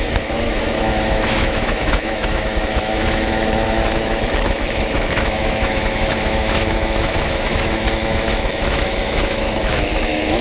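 Yamaha RX-King's single-cylinder two-stroke engine running at a steady pitch while the bike is ridden along. About nine and a half seconds in, the pitch dips briefly and then climbs again.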